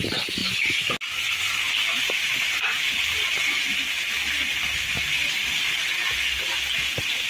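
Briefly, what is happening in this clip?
Vegetables frying in hot oil in a wok: a steady sizzle.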